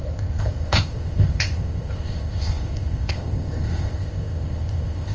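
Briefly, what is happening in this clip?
Scattered clicks and light knocks from handling fiber-splicing tools and the fusion splicer, over a steady low hum.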